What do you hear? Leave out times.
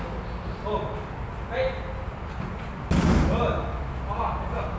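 Knee strikes landing on leather Thai pads.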